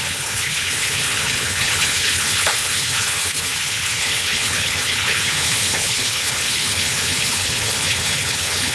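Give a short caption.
Ground meat and tomato sauce sizzling steadily in a frying pan as it is stirred, with a few sharp clicks of the utensil against the pan.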